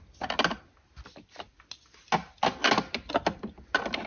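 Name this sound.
plastic toy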